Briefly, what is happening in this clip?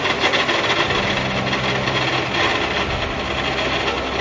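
Steel pulley wheels of a river cableway carriage rolling along its overhead steel cable.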